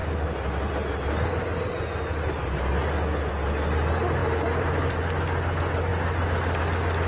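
Off-road truck engine running with a steady low drone, its pitch stepping up slightly about three and a half seconds in, with small knocks and rattles over it.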